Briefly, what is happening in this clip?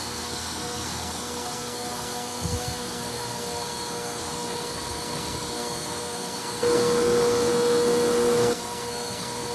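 Bissell PowerForce Compact vacuum cleaner switched on, its motor spinning up into a steady whine as the hose sucks at a pile of dirt.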